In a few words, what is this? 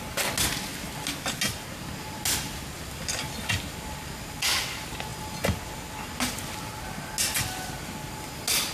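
knocking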